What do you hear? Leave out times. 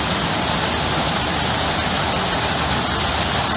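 Garden waterfall: water pouring over stone ledges and splashing into a pool, a steady, even rush.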